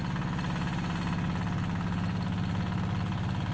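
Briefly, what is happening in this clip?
Yanmar single-cylinder diesel engine of a two-wheel hand tractor running steadily under load while plowing a flooded rice paddy, with a low, even beat.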